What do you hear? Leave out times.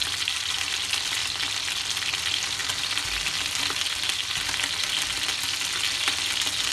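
Chicken wings sizzling as they pan-fry in a nonstick frying pan: a steady crackling hiss that holds at an even level throughout.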